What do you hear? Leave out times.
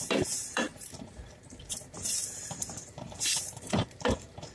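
A utensil stirring sliced vegetables in sauce in a pan, with irregular knocks and scrapes against the pan and wet squishing of the vegetables.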